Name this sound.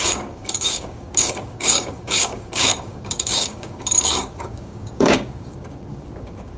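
ratchet wrench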